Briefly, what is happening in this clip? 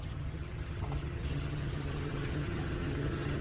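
Boat engine running steadily, a low, even hum.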